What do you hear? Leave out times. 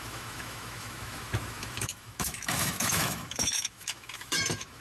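Metal Irector pipe joints and coated steel pipes being handled and fitted together by hand: short metallic clicks and clinks in irregular clusters, like jangling keys.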